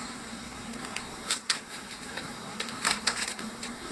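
Plastic bag of soft plastic fishing baits crinkling and crackling as it is handled in the hands, with a cluster of sharp crackles about one and a half seconds in and another around three seconds, over a faint steady hum.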